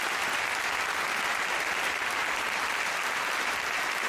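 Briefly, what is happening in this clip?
Audience applauding.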